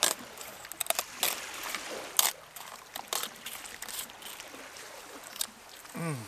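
Fillet knife cutting through a northern snakehead's rib bones: a run of sharp, irregular crackles and clicks as the blade saws along the fish.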